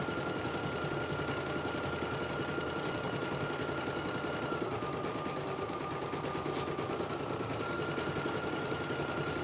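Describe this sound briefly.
CNY portable computerised embroidery machine stitching a design on a test run after repair: a fast, steady chatter of needle strokes over a motor whine that dips slightly in pitch now and then.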